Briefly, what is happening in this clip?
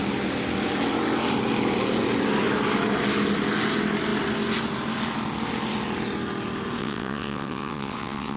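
Several IMCA Hobby Stock dirt-track race cars running at racing speed around the oval, their engines blending into a steady drone.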